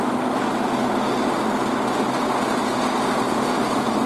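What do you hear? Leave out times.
Diesel engines of road-paving machinery and dump trucks running steadily, with a constant engine hum underneath.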